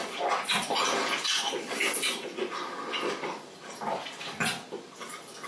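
Newfoundland dog eating from a plate: irregular wet chewing and slurping, with a few sharp clicks of a fork and knife on the plate.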